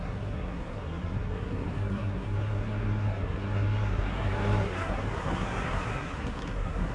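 Street traffic: a motor vehicle passes close by, a low engine hum with a swell of road noise that builds to its loudest about halfway through and then fades.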